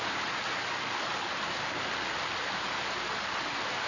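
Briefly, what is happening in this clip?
Steady rush of a small rocky stream cascading over boulders into a pool.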